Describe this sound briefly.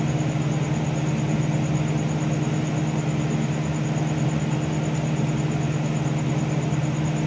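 Steady whir of a desktop computer's fans with a low hum and a faint high-pitched whine, unchanging as the PC boots.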